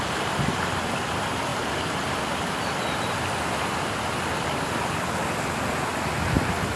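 Water pouring over a river weir: a steady rushing, with wind buffeting the microphone in low bumps near the end.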